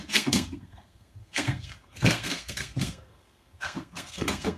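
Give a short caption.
A small fluffy dog bouncing and pouncing at its reflection.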